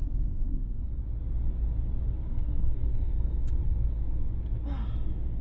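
Steady low rumble of a moving car heard from inside the cabin, engine and road noise together. A brief vocal sound with a falling pitch comes about four and a half seconds in.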